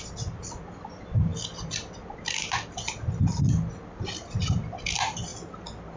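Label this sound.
scissors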